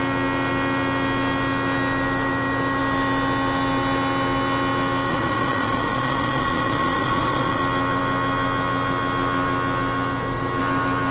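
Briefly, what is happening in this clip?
Overhead pin router with a router bit hogging out waste from a molding blank.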